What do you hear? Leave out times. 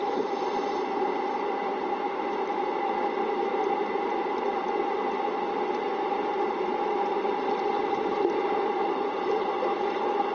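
The plant's intake pumps running, heard underwater as a steady drone with a constant hum tone.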